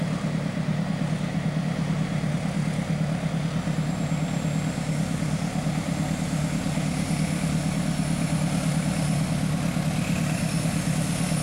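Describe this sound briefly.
Diesel locomotive engine running with a steady low drone while hauling a freight train.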